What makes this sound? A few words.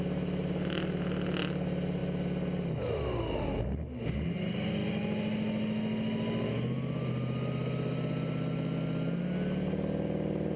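truck engine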